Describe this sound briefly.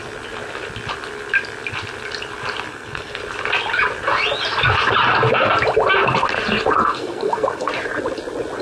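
Shallow standing water in a shower tray sloshing and splashing as a leather boot moves through it.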